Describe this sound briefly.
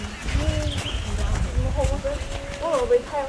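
People talking quietly in a group, over a low steady rumble.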